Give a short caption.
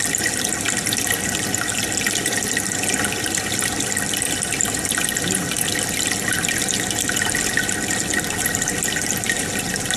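Aquarium filter and air bubbles: a steady fizzing trickle of water with many tiny bubble pops.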